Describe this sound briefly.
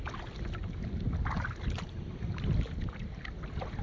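Kayak paddle strokes: water splashing and dripping off the blade in many short, irregular splashes and drips.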